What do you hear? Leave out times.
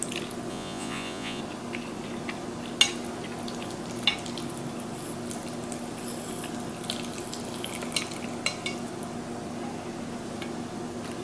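Metal chopsticks clicking against a glass baking dish as black bean noodles are stirred and lifted, scattered sharp clicks.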